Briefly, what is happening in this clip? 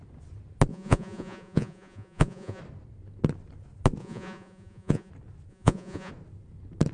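Excellent Fireworks 'Lightning' consumer fireworks cake firing shot after shot.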